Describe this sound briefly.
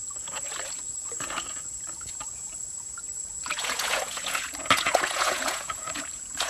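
Shallow stream water sloshing and splashing as a person wades through it and works a net in it, with a soft trickle of running water in the quieter stretch between.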